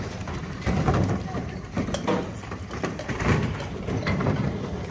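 Street riot din: shouting voices mixed with scattered sharp bangs and clatter, in irregular surges.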